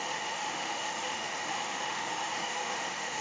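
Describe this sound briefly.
Electric countertop blender motor running steadily, blending milk, cream, bananas and strawberries into a smoothie.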